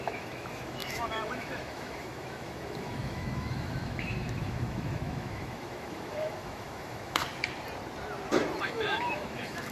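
Outdoor ballfield background with faint distant voices, and a single sharp pop about seven seconds in as a pitch reaches home plate.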